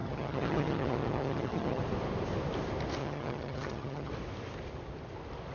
龍蝦洞, Hsiao Liouciou Island - Sound of the waves
Sound of the waves, Chicken sounds
Zoom H2n MS+XY
Liouciou Township, Pingtung County, Taiwan